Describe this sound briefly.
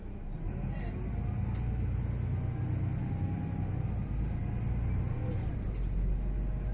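Mercedes-Benz O530 Citaro city bus riding, heard from a seat over the gearbox: its diesel engine and ZF automatic transmission running under way.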